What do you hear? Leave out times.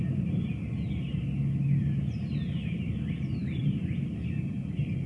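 Birds calling and singing in the dawn chorus.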